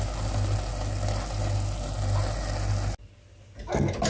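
Steady low hum with a faint hiss from the kitchen around a pot cooking on a gas stove. It cuts off suddenly about three seconds in, and a light tap follows at the very end.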